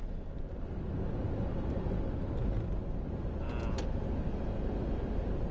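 Car driving at night on a forest road: a steady low road and engine rumble. A brief vocal sound about four seconds in.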